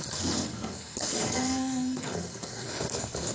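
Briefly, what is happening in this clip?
Cardboard takeaway boxes and their foil and plastic wrapping being handled: scattered knocks, taps and rustles.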